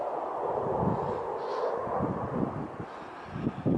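A fighter jet passing high overhead at a distance: a steady rushing engine noise that eases off near the end.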